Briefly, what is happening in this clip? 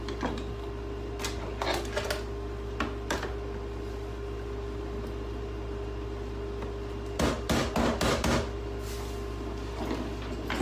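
Hammer blows on refrigerator parts being broken apart. A single blow comes first.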